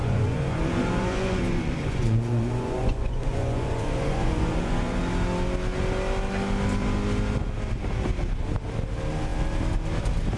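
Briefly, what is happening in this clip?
Spec Miata's four-cylinder engine heard from inside the cockpit at racing speed, revs climbing through the gears and falling away on braking and downshifts, over a steady hiss.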